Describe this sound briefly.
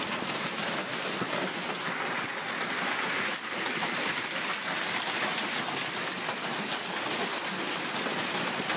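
Heavy rain mixed with hail pelting down in a steady, dense downpour.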